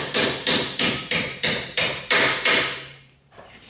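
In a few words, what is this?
hammer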